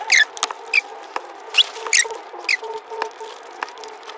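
Close-up eating sounds: chewing a mouthful of a Chipotle bowl, with scattered wet mouth clicks and short squeaks, some dropping in pitch, and a fork picking at the bowl.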